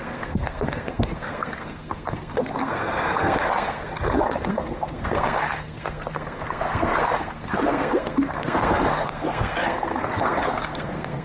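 Water splashing and swishing against an inflatable boat in irregular surges, over a faint steady low hum.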